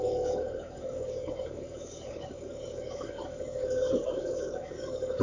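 John Deere tractor's engine and the hydraulics of its Bull backhoe attachment running as the boom and bucket move, with a steady whine throughout. A single sharp knock comes near the end.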